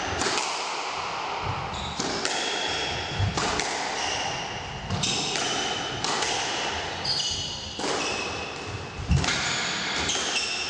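Squash rally: the ball cracks off rackets and the court walls about once a second, with short high squeaks from shoes on the wooden floor.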